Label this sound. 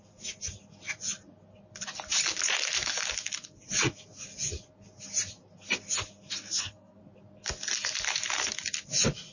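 card pack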